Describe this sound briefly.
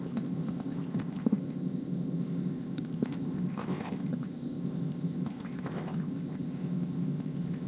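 Water lapping against a plastic kayak's hull as it glides forward: a steady low rush with a few faint knocks.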